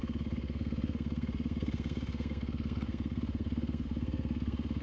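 Husqvarna FX350's single-cylinder four-stroke engine idling steadily with the bike standing still, an even, rapid beat.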